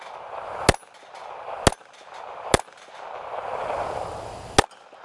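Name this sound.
pistol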